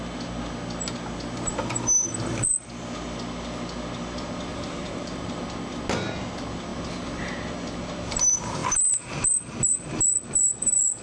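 A vehicle engine running steadily, with high squeals about one and a half seconds in, then a quick run of about ten loud squeaky clunks over the last four seconds.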